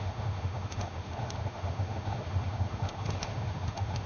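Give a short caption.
Small campfire crackling, with scattered sharp pops and ticks over a steady background rush.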